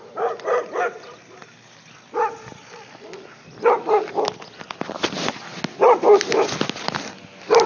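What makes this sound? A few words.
dog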